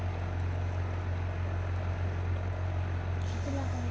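Sokany electric citrus juicer running with a steady low hum as an orange half is pressed down onto its spinning reamer, with a brief hiss about three and a half seconds in.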